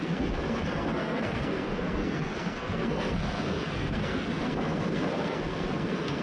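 Sea surf washing against a rocky shore, a steady rush, with wind buffeting the microphone; it cuts off suddenly near the end.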